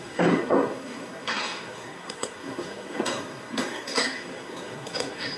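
A string of scattered clicks and light knocks, the loudest about two-thirds of half a second in, several of the later ones with a short clinking ring like glass or crockery touching.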